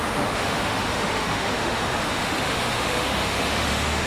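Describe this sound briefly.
City street traffic: motor vehicles running past in a steady wash of road noise.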